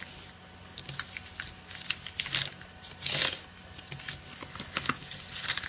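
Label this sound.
origami paper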